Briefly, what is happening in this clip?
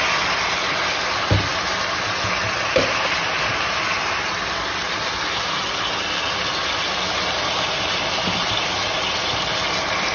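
Chicken breast strips frying in lard in a pan, a steady sizzle, with a few light clicks of a seasoning shaker or utensil against the pan.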